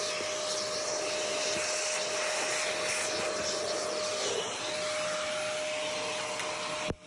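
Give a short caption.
Corded bagless upright vacuum cleaner running on carpet: a steady motor whine over the rush of suction.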